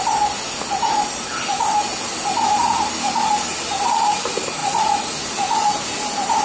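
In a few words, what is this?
bird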